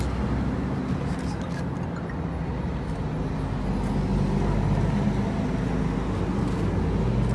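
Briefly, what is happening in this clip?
Crowd murmur over a steady low hum of road traffic and engines.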